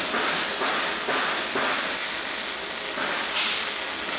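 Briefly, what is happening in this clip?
MIG welding arc crackling and sputtering as a bead is laid on steel.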